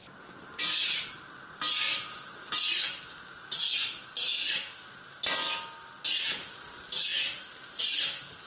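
Fried rice sizzling in a hot steel wok over a gas flame as it is turned over and over with a metal spatula. Each stroke brings a short burst of sizzle, a little faster than one a second, and the spatula clinks sharply against the wok twice, loudest a little past halfway.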